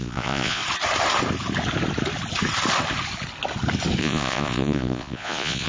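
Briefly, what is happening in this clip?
Wind buffeting the microphone, with water splashing and sloshing as muddy water is bailed and scooped by bucket and by hand.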